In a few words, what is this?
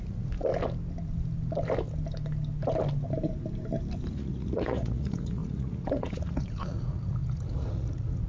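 person drinking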